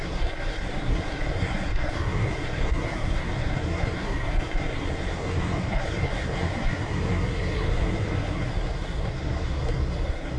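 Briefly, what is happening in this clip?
Small motor scooter's engine running steadily at low road speed.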